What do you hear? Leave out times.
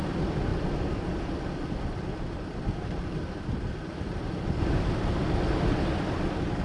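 Low rumble and road noise of a vehicle driving along a dirt road, probably mixed with wind on the microphone.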